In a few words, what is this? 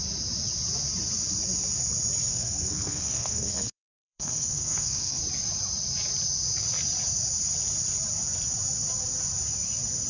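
insects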